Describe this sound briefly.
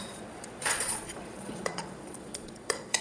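Metal fork clinking lightly against a glass dish while it turns pieces of cassava mash in wet egg batter: several sharp clicks with soft wet stirring between them.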